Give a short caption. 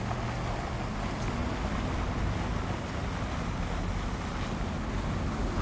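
Steady outdoor background rumble with no clear single source, like wind on the microphone mixed with distant road traffic.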